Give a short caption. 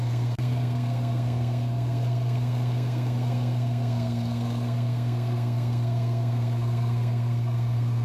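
New Holland Clayson 1545 combine harvester running steadily as it harvests rice, its engine giving a loud, even drone with a strong low tone.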